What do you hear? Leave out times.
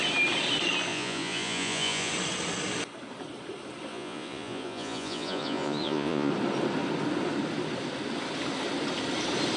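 Outdoor background noise with birds chirping now and then.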